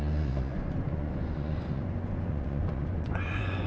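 Car cabin noise while driving: a steady low engine and road drone whose note changes about a second in. A short higher-pitched sound comes near the end.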